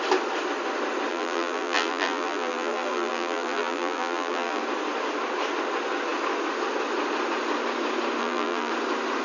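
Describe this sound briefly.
Truck-mounted hydraulic crane running steadily as it hoists a boat, with a few sharp metallic clicks.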